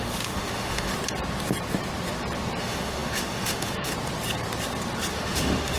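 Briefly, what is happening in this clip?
Light clicks and scrapes of hands handling a white plastic roof cable-entry plate.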